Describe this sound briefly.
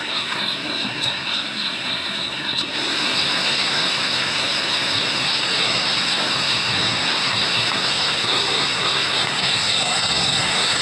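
Crickets chirping in a steady, rapidly pulsing trill.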